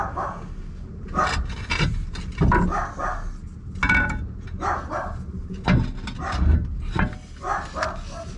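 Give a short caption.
A dog barking again and again, with short gaps between barks. Scattered sharp knocks and clicks come from pipe and tool handling in between.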